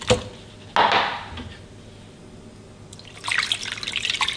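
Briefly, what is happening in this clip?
Cooking sounds in a kitchen.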